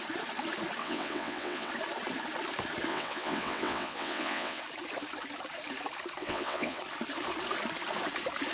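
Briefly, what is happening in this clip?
Water running and trickling steadily, with small irregular splashes.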